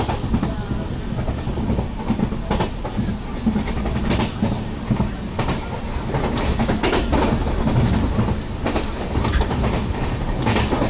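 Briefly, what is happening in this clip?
Sinhagad Express passenger coach running at speed, heard from its window: a steady rumble of wheels on rail with frequent, uneven clicks as the wheels pass over rail joints.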